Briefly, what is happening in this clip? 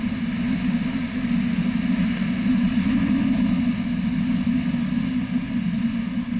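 Skis running fast on hard, groomed snow with air rushing past the camera.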